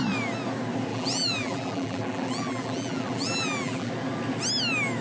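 Week-old kittens mewing: about six separate thin, high-pitched mews, each rising then falling in pitch.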